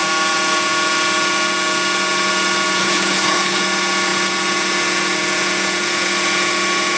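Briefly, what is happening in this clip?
CNC router spindle running at high speed, its bit cutting into a cedar board to clear the background around the lettering, with the dust collector drawing through the hose. A steady high whine with several held tones over a dense hiss.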